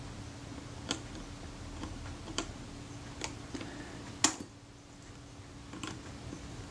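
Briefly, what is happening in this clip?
Irregular small metallic clicks and ticks as pliers grip and twist a seized screw out of a Kodak Retina Reflex IV camera's top. The screw had been driven past its thread and stripped, so it turns only under force. A faint steady hum runs underneath.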